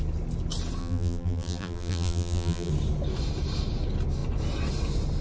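Steady low rumble of a car cabin with the vehicle idling, with faint chewing of French fries.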